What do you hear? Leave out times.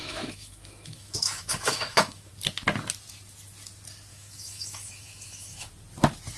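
Hands rubbing and pressing glued paper flat, with soft paper rustles and scrapes and a few light clicks and taps as a plastic ruler is laid down and pressed along the paper's edge.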